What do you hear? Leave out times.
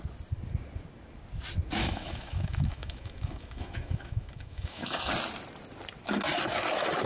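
Shovel scraping and scooping wet mortar in a metal basin and working it onto a roof, in repeated rough strokes that come in runs with short pauses.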